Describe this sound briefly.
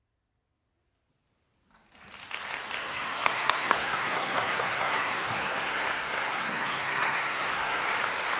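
Brief silence.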